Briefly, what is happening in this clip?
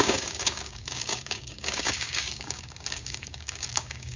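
Plastic shrink-wrap crinkling and tearing as it is peeled off a Blu-ray case, in irregular crackles with a few sharp snaps.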